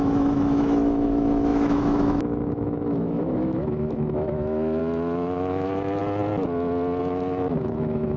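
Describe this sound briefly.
Motorcycle with an SC Project exhaust running under way, recorded close to the exhaust. The engine holds a steady note.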